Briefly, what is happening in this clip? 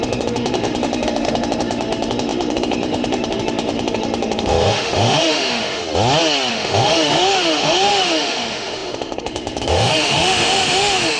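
Husqvarna 395XP 94 cc two-stroke chainsaw, ported and with a muffler mod, starting at once and idling.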